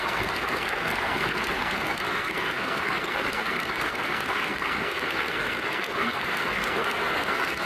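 A large theatre audience and the dancers on stage applauding together: dense, steady clapping throughout.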